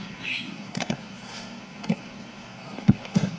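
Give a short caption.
Computer mouse and keyboard clicks, about eight sharp clicks spaced irregularly, with a couple of faint hissing sounds between them.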